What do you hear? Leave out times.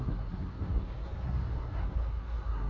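Jeep Wrangler TJ driving along a rough dirt track: engine running with a steady low rumble from the tyres and chassis.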